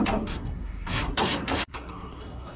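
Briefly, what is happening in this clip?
A rapid, irregular run of mechanical clicks and knocks over a low steady hum.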